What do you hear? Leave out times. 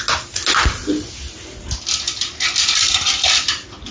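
Pomeranian–spitz mix dog eating dry kibble from a bowl: faint, irregular crisp crunches and clicks as it chews.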